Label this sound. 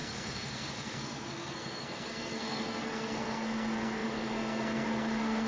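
diesel engine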